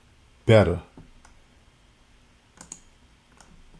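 A man's voice says one short word about a second in. Then a quiet room with a few faint clicks near the end.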